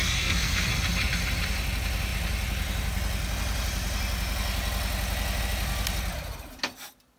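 Harley-Davidson CVO Street Glide's Milwaukee-Eight 117 V-twin idling steadily, then switched off about six seconds in, running down to quiet within half a second.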